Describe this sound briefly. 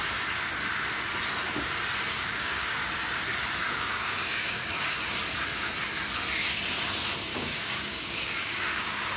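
Water spraying from a handheld shower head onto two wet puppies in a bathtub: a steady hiss of spray that runs on without a break.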